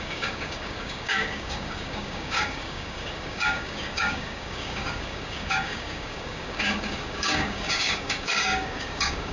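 Wire-mesh screen and its spot-welded wire ring knocking and rattling inside a beehive hair dryer's hood as they are yanked by hand: about a dozen irregular sharp knocks, some ringing briefly, coming more closely together in the second half. The ring's legs are holding fast and not breaking loose.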